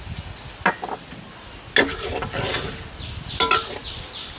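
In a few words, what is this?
wok sizzle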